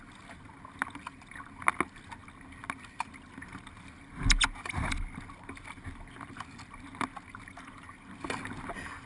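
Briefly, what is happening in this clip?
Water splashing and lapping against the hull of a small paddled racing boat as it moves along, with irregular small knocks and ticks.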